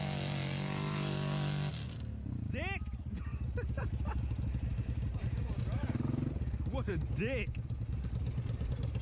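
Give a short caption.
Honda Rubicon ATV engine running under load while the quad is stuck in deep mud and being pulled out on a tow rope.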